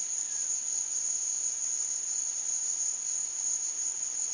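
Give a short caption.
A continuous high-pitched chorus of insects fills the woods without a break.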